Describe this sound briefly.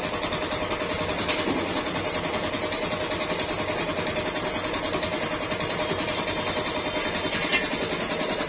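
Belt-driven 1 hp air compressor running steadily.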